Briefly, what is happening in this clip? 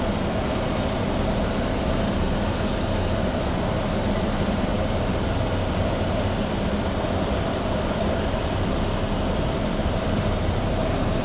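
Cessna Grand Caravan's single PT6A turboprop engine and propeller, heard inside the cabin as a steady drone mixed with airflow noise during the approach and landing.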